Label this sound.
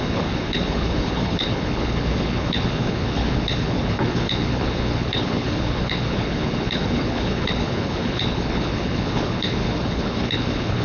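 keyboard click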